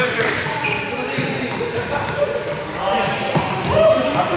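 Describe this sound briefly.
Many players' voices chattering and calling out across a large, echoing sports hall.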